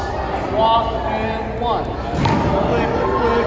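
Voices talking in a large, echoing gym hall, with one sharp thud a little under two and a half seconds in.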